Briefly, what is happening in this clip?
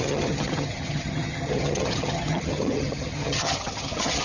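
Dried maize cobs rattling and scraping in a metal basin as it is emptied and handled.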